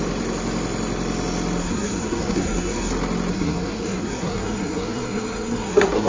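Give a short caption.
Tractor diesel engine running steadily while it powers a tractor-mounted backhoe's hydraulics as the bucket dumps sand and the boom swings.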